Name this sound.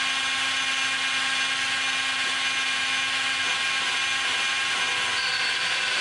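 CNC mill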